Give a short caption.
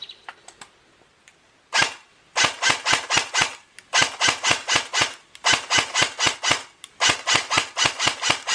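Valken Battle Rifle airsoft gun firing in rapid bursts of evenly spaced sharp shots: a single shot.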